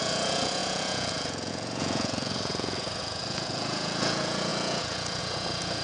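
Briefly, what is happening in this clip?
Triumph Trials Cub's single-cylinder four-stroke engine running under way with a rapid, even beat, under a steady rush of wind noise on the handlebar-mounted microphone.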